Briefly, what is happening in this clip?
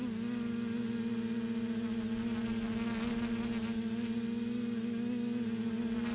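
TBS Discovery Pro quadcopter's electric motors and propellers humming steadily, heard from the camera on board, with a thin high whine above.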